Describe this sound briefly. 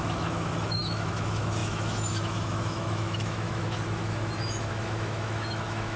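CAT D7G bulldozer's diesel engine running under throttle.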